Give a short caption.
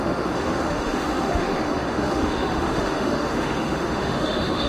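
Steady outdoor background noise, heaviest in the low end.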